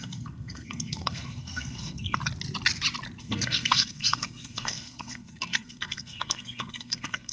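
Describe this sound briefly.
A large dog eating wet leftovers in gravy from a metal bowl: rapid, irregular wet chewing and smacking.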